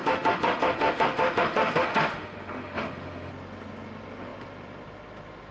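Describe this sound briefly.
Hydraulic rock breaker on an excavator arm pounding rock in rapid, even blows.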